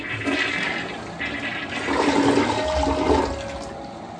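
Toilet flushing, set off by a touchless auto-flusher on the tank's top button. Water rushes through the bowl for about three and a half seconds, then eases to a quieter steady rush.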